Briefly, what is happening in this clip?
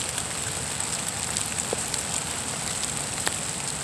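Rain falling on the trees and leaf litter: a steady hiss with scattered light drop ticks.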